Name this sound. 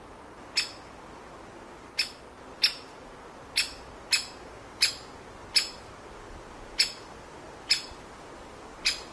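woodpecker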